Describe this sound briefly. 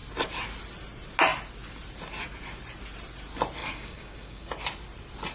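Kitchen knife cutting ham into cubes on a wooden cutting board.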